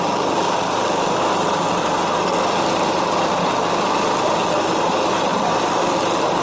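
Magimix blender motor running steadily under load, blending a thick garlic and ginger paste.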